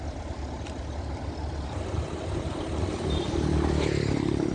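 Road traffic: a passing vehicle's engine grows louder and goes by close about four seconds in, then fades, over a steady low rumble.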